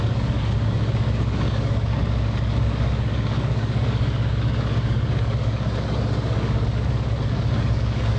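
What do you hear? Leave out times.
1942 Waco biplane's radial engine running steadily at takeoff power through the liftoff and climb-out, heard from the cockpit as a loud, even drone.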